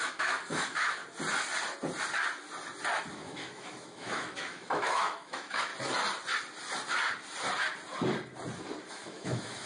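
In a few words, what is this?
cement scraping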